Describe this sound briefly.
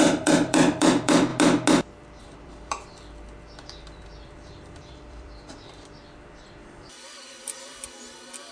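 A chisel struck against the wooden action of a reed organ while the mute strips are freed.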